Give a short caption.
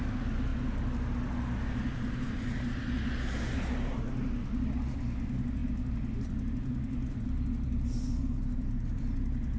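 Steady low rumble of riding noise on a bike-mounted camera's microphone.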